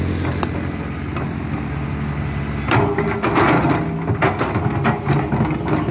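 Diesel engine of a LiuGong hydraulic excavator running steadily under load while it digs soil. From about two and a half seconds in, a series of sharp clanks and knocks from the working bucket and arm.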